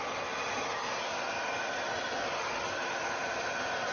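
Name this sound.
hair dryer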